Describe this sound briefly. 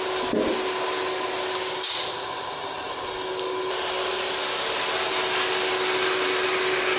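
Abrasive blast cabinet running as a chrome-plated spring is sandblasted: a steady hiss of air and blasting media with a steady motor hum, broken by a few short knocks.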